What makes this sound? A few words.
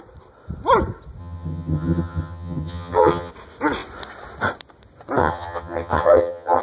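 dog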